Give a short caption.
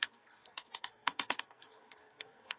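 Chalk on a chalkboard: a faint, irregular run of light taps and short scrapes as lines and letters are drawn.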